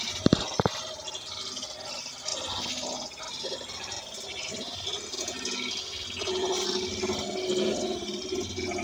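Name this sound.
gas burner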